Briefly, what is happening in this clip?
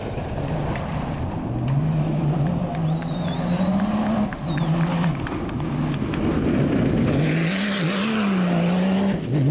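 Rally-raid cars' engines revving hard at speed on a gravel stage, the pitch climbing and dropping again and again as they shift gears, with tyre and gravel noise underneath. Several cars are heard in turn.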